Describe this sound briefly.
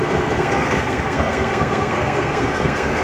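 Diesel locomotive engine idling close by, a steady low throb with a drone over it, while a passenger train rolls past on the next track.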